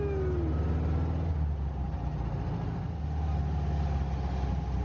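Dune buggy engine running as the buggy drives along, a steady low drone heard from on board.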